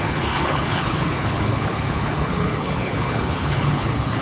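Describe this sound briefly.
Street traffic noise with a motor vehicle's engine running close by.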